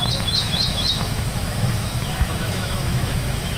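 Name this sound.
chirping animal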